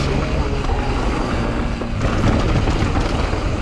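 Low wind rumble buffeting a helmet-mounted action camera's microphone as a mountain bike descends a trail, with a few faint knocks from the bike.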